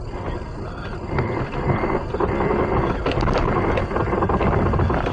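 Noise inside a moving car's cabin as it drives on a packed-snow road: engine and tyre noise, growing louder about one and a half seconds in, with a few sharp clicks.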